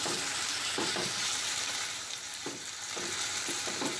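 Marinated chicken breast pieces sizzling in oil in a nonstick frying pan over low-medium heat, with a steady hiss. A wooden spatula scrapes and knocks against the pan every second or so as the pieces are stirred.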